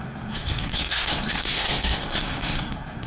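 A trading-card pack's wrapper being torn open and crinkled as the cards are pulled out. It starts about half a second in, is loudest over the next second, and dies away before the end.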